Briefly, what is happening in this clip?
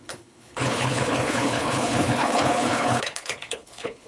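Metalworking sounds: steel flat bars and tools clanking on a steel bench and in a drill-press vise.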